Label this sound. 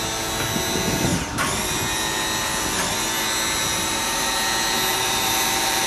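hydraulic pump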